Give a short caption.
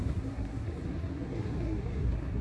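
Tractor's diesel engine idling steadily, a low, even rumble.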